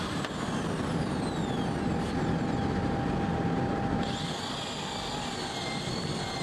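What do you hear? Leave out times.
Handheld corded electric drill running as it bores holes through a plastic water tank. Its whine wavers in pitch and comes in three long runs, over a steady faint hum.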